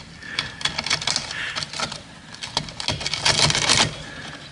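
Hardware-cloth and screen filter basket clicking and scraping against a white PVC pipe fitting as it is pushed in by hand. The light clicks come in two clusters, a little under a second in and again from about three to four seconds in.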